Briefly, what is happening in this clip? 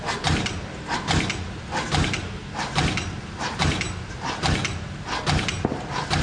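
Center seal pouch making machine running.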